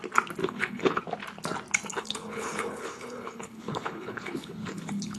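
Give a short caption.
Close-miked eating sounds: a person chewing rice, kimchi and sea mustard soup, with a steady run of wet mouth clicks and smacks.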